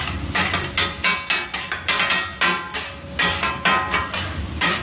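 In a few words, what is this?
metal utensils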